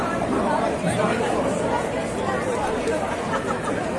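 Crowd chatter: many people talking at once, with no single voice standing out.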